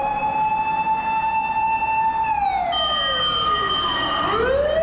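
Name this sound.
siren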